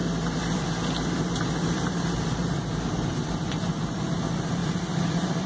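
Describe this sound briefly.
Truck engine running steadily at low speed, heard from inside the cab.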